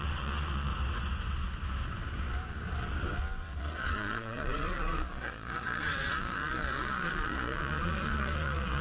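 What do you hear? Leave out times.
KTM XC-W 150 two-stroke dirt bike engine at race pace, its revs climbing and dropping again and again through the gears, over a heavy low rumble of wind on the microphone.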